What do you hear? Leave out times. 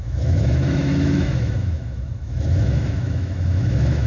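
1977 Chevrolet Camaro Z28's V8 running rough just after starting, revved in about a dozen throttle blips that rise and fall in pitch between low running.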